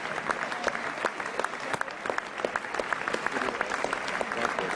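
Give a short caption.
A large theatre audience applauding steadily in a long ovation, a dense clatter of many hands with individual claps close by standing out.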